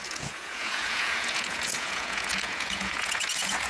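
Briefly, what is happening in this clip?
Model train of a CN GP9m locomotive and passenger coaches rolling on the track, its wheels rattling and clicking; the sound swells and fades as the train passes close.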